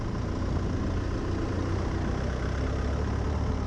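Steady low engine drone with road noise from a car being driven.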